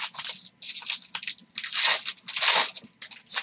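Foil trading-card pack torn open by hand: a run of crinkling rips of the wrapper, the loudest two about halfway and three-quarters through.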